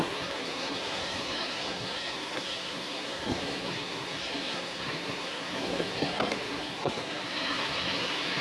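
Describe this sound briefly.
Steady outdoor background noise, an even hiss with a few faint knocks and clicks scattered through it.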